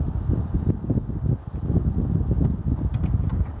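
Low, uneven wind noise buffeting the microphone, rising and falling in strength, with no clear tone in it.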